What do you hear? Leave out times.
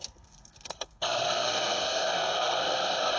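Steady static hiss from a Luiton LT-298 CB radio's speaker with the squelch open, with no station coming through.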